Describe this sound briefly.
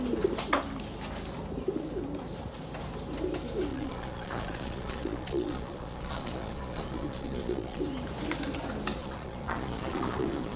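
A flock of young racing pigeons cooing, many short, low, wavering coos overlapping.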